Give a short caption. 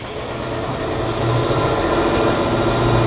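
Inside a former Ginza Line electric railcar.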